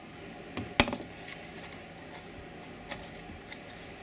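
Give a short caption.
Light handling clicks and ticks from loose aluminium MIG wire and its spool being worked by hand at a spool gun's wire-feed mechanism.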